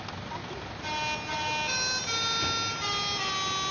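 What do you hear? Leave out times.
Steady background rumble.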